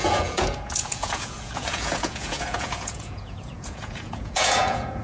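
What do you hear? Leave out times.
Sheet-metal electrical panel front cover being lifted off and handled.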